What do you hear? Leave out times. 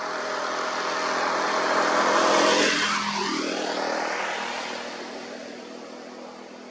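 A small motorcycle approaches and passes close by.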